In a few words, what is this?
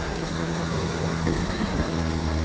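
wind noise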